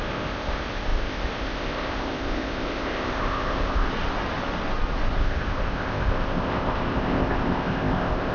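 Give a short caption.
Boeing C-17A Globemaster III's four Pratt & Whitney F117 turbofan engines running during engine start.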